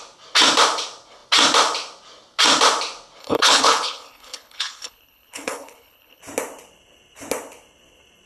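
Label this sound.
airsoft gun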